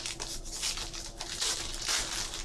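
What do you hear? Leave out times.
Foil trading-card pack wrapper being torn open and crinkled in the hands: a run of irregular crackly rustles.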